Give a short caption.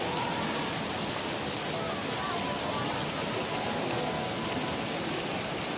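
Steady rush of running water from a fountain or water feature, with faint voices of people in the background.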